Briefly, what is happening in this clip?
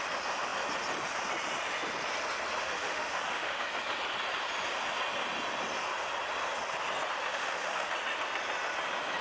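Empty covered grain hopper cars of a freight train rolling past at about 45 mph: a loud, steady rush of steel wheels running on the rails.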